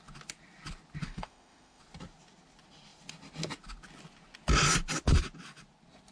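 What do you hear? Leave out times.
Cardboard rubbing and scraping close to the microphone.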